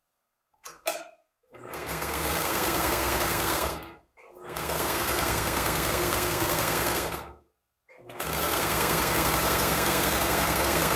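Electric domestic sewing machine stitching a seam through fabric and batting, preceded by a couple of small clicks. It runs steadily in three spells of a few seconds each, stopping briefly twice between them.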